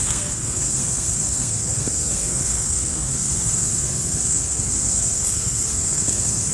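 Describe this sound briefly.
Steady, high-pitched drone of insects in the trees, over a low wind rumble on the microphone, with a couple of faint ticks.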